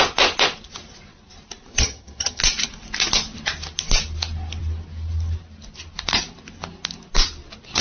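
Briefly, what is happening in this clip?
Plastic film wrappers crinkling and tearing as toy-lollipop capsules are unwrapped by hand, in repeated bursts with clicks and taps of the hard plastic shells between them.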